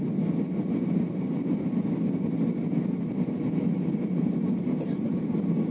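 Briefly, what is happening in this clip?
Steady drone of a jet airliner's engines and rushing air, heard inside the passenger cabin.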